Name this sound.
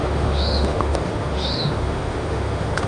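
bird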